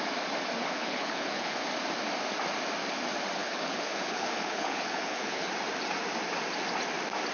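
Steady rush of a rocky mountain river flowing over stones, with one sharp click near the end.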